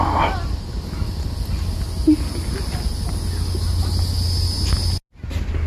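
Insects trilling steadily at a high pitch over a low rumble of wind on the microphone; the sound cuts off abruptly about five seconds in.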